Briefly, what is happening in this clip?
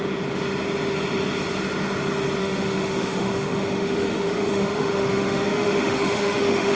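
Claas Jaguar 980 self-propelled forage harvester running under load, chopping standing corn for silage: a steady machine drone with a strong steady hum.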